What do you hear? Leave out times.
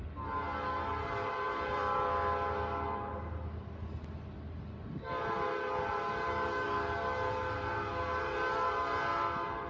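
Ellis & Eastern diesel locomotive's horn sounding the grade-crossing signal: long, long, short, long. The locomotive's engine rumbles underneath. After the last blast the engine and the rolling cars of the passing freight train go on.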